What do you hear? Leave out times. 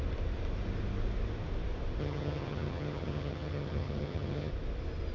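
Steady low rumble of road traffic and idling engines at a busy city junction.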